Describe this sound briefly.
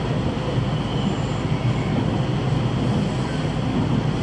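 A JR Kyushu train running at speed, heard from inside the carriage: a steady rumble of wheels on the rails with no breaks or changes.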